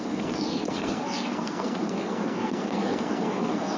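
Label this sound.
squeaky toy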